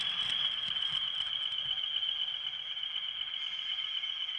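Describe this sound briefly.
Bachmann Class 20 model diesel locomotive running with its Howes sound file, heard from a camera riding on the model: a high-pitched whistle over the running noise of the wheels and motor.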